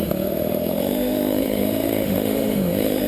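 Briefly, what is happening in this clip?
KTM 350 SXF four-stroke single-cylinder motocross engine revving up and dropping back again and again as the bike is ridden hard around a dirt track.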